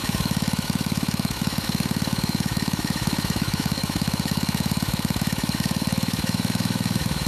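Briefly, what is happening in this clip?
Single-cylinder Briggs & Stratton engine for a Bolens tractor running steadily after a rebuild.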